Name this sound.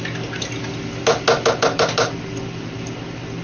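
paintbrush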